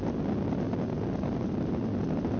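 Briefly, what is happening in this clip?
Boeing 737 jet engines heard from inside the cabin during takeoff. A low hum rises in pitch as the engines spool up.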